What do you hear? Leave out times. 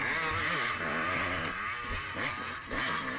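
Off-road dirt bike engine being ridden hard, revving up and down as the throttle opens and closes over rough trail.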